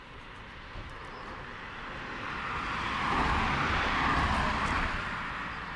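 Motorized bicycle's KTM 50 SX two-stroke engine running at speed, swelling to its loudest about four seconds in and then fading.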